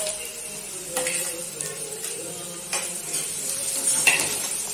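Metal spoon scraping and knocking against a kadhai as chopped onions and green chillies are stirred, over a steady sizzle of frying on high flame. About four sharp knocks of the spoon on the pan stand out.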